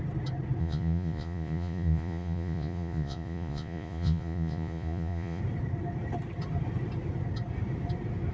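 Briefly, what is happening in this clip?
Steady low engine and road rumble inside a semi-truck cab cruising on a motorway.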